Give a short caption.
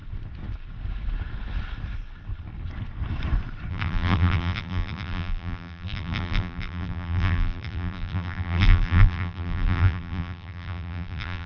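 Skis sliding and hissing through snow on a downhill run, with wind rumbling on the microphone. Scattered short scrapes and knocks come throughout as the skis and pole hit the snow.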